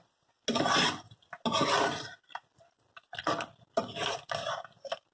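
Metal ladle scraping and clinking against a metal pot while stirring chicken pieces through thick masala: short scrapes and sharp clicks, separated by silences.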